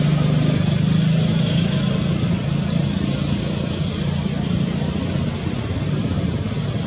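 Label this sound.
road traffic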